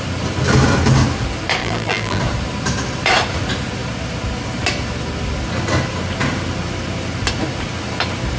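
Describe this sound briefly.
A metal utensil scraping and clinking against a stainless steel bowl and pan as noodles and vegetables are tipped in and tossed, with a steady sizzle underneath. Repeated sharp clinks.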